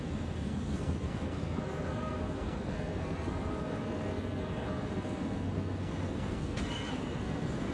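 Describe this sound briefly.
Freight train cars rolling past.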